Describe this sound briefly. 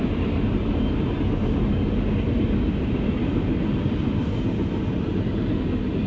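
Double-stack intermodal freight train's container well cars rolling past with a steady rumble of wheels on rail.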